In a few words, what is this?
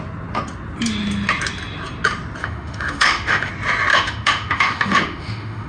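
blender lid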